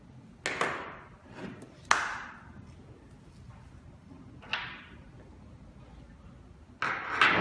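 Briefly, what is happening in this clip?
Knocks and clatter of a door lock and a small screwdriver being handled against a wooden desk.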